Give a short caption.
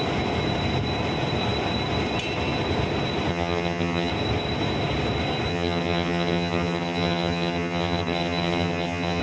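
WDG4D diesel locomotive running at a standstill.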